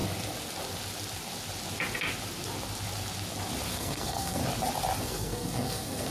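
Spice masala of onion paste and ground spices frying in hot oil in a metal kadhai: a steady sizzle while a steel spoon stirs it, with a few light clicks of the spoon against the pan about two seconds in and again near the end.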